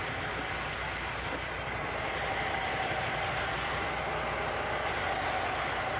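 Large truck's engine idling close by: a steady low rumble.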